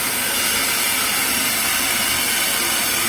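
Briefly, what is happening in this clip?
Analog TV static.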